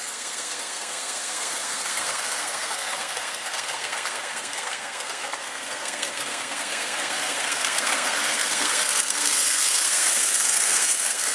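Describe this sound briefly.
Rebuilt Lionel 2-4-2 Scout O-gauge toy steam locomotive and tender running on three-rail track.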